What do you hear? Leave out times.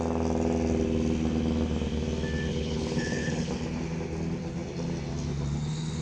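Diesel trucks and buses passing close by, engines running steadily with a stretch where the engine note rises and falls as a vehicle goes past.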